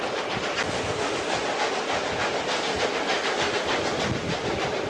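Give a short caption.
Steam-hauled passenger train behind ex-South Australian Railways locomotive 520 running along the track, heard from a carriage window: a steady rush of wheel, rail and steam noise, with wind buffeting the microphone.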